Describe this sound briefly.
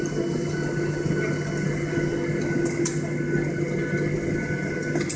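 Cabin noise of a Boeing 737-800 taxiing with its CFM56 turbofans at idle: a steady drone carrying a few steady tones, with a few faint ticks.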